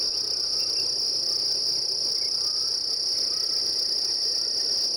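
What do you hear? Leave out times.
Insects trilling in a loud, steady, high-pitched chorus that never breaks.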